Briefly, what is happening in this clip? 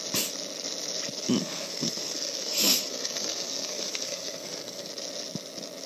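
Wind and rain noise from a city webcam's live stream, played back through a tablet's small speaker.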